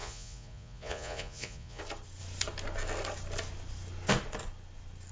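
Handheld adhesive tape dispenser clicking and rasping as it is pressed and drawn along a cardstock panel, with paper rustling. A sharp knock on the table a little over three and a half seconds in is the loudest sound.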